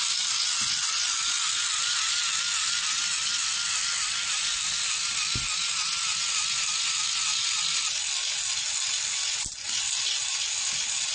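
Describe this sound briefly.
Small DC gear motors of a homemade seed sheller.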